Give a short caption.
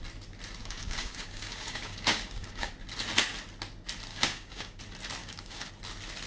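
Clear plastic bag crinkling and crackling as hands handle it and open it to take out a mop pad: irregular crackles.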